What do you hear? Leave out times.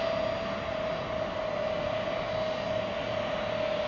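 Lockheed C-5 Galaxy's turbofan engines running as the aircraft taxis past: a steady whine over a rushing hiss that grows gradually louder.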